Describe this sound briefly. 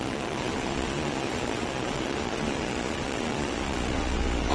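Muddy floodwater rushing steadily over a boulder-choked, washed-out mountain road.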